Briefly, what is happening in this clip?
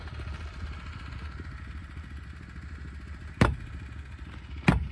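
A small engine running steadily at a low, even rumble.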